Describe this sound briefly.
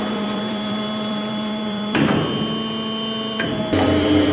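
BS 360 CNC band saw running on an automatic mitre-cutting cycle: a steady machine hum with several fixed tones, broken by a few spells of hissing, rushing noise that come and go.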